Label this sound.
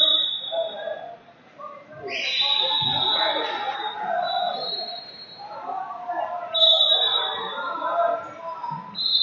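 whistle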